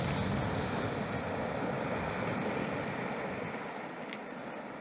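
Strokkur geyser erupting: a dense rush of water and steam that fades steadily as the column collapses. There is a single sharp click about four seconds in.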